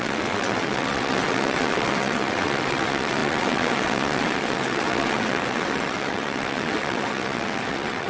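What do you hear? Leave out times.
Heavy rain falling steadily, heard from inside a car's cabin as an even hiss on the roof and windows.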